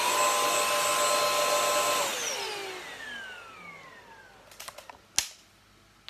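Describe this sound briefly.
Bissell CrossWave wet-dry floor cleaner running over a rug: a steady high motor whine that dips briefly in pitch now and then.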